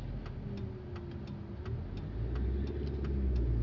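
Inside a car's cabin, the turn indicator ticks steadily over the car's idling engine as an oncoming car passes. About two seconds in, the engine note rises and grows louder as the car pulls away into a left turn.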